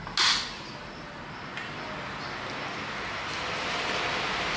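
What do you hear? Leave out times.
Five sharp knocks from hands-on repair work.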